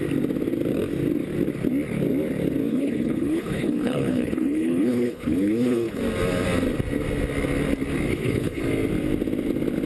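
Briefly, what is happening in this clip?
Enduro dirt bike engine heard from on board, revving up and down continuously as the throttle is worked along a rough trail.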